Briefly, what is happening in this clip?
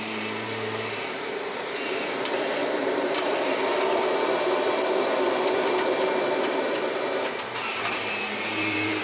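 1999 Kirby G5 upright vacuum cleaner running on carpet, a loud steady motor whine.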